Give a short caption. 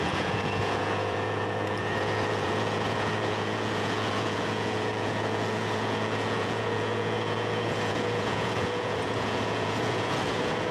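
Motorcycle riding at a steady speed, heard through a helmet-mounted mic: an even engine hum with wind rushing over the microphone.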